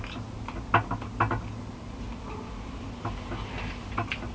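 Close-up eating sounds: scattered wet clicks and smacks of a mouth chewing food, loudest about a second in and again half a second later, with a few softer ones near the end. A faint steady hum lies underneath.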